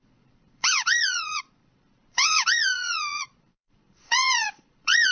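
Rubber squeaky dog toy squeezed again and again: a handful of high squeaks, some in quick short-then-long pairs, the last one long and drawn out.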